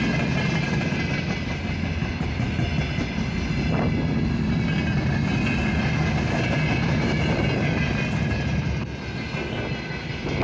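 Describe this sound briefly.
Freight train led by a 2TE116 diesel-electric locomotive.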